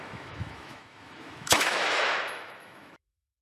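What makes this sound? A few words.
submachine gun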